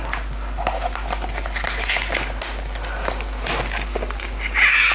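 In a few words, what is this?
plastic wrap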